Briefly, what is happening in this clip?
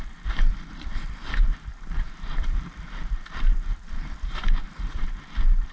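Footsteps of a walker on a gravel-and-tarmac track: a steady rhythm of low thuds and light crunches, one with each stride.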